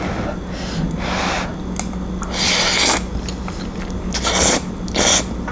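A person slurping spaghetti carbonara noodles off chopsticks, with several short, loud slurps about two and a half and four and a half seconds in and quieter mouth sounds and chewing between them.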